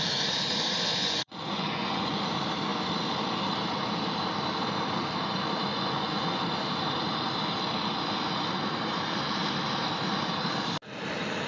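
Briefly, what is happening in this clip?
Gas torch flame burning with a steady rushing noise while heating small steel screws red-hot. The sound stops abruptly and resumes several times.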